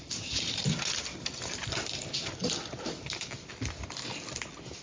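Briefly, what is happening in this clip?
Clear plastic packaging film crinkling and tearing as it is pulled off a toy box.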